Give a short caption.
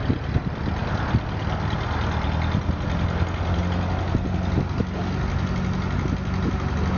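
Ford 8N tractor's four-cylinder gas engine running steadily while the tractor is driven slowly along.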